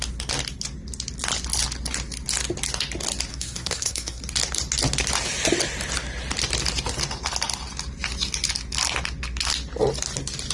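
Foil wrapper of a Pokémon booster pack crinkling and tearing as it is pulled open by hand, in many short irregular crackles.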